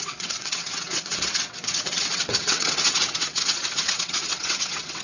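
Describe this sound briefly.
Aluminium foil crinkling as it is folded and crimped by hand into a packet, an irregular, continuous run of small crackles.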